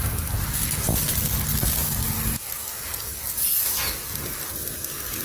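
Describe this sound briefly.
Pork shashlik on metal skewers sizzling softly over charcoal embers, with scattered small crackles.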